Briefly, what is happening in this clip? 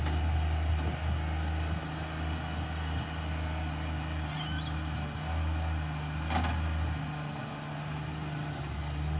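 Compact loader's engine running steadily as the machine drives and works its front bucket in soil.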